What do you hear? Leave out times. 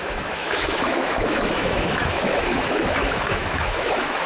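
Sea water washing and lapping at the shoreline.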